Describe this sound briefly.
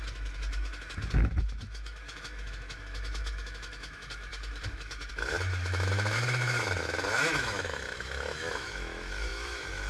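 Honda CR125 two-stroke shifter kart engine, heard onboard.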